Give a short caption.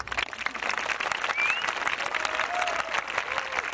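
Audience applauding: dense clapping from many hands that starts abruptly and keeps on.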